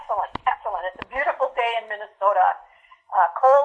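Speech only: a woman talking over a telephone line, her voice thin and narrow-band.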